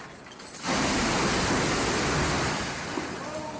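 A frozen-waterfall ice pillar breaking off and crashing down: a sudden loud rushing crash about a second in that lasts around two seconds and then dies away.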